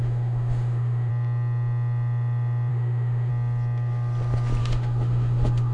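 Adler flatbed industrial sewing machine's motor humming steadily, with a few scattered clicks near the start and again about four and a half seconds in.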